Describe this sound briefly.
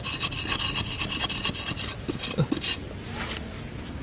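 A knife blade scraping and stabbing into dry sandy soil, digging a hole, with gritty rasps and clicks as loose dirt is loosened and scooped out.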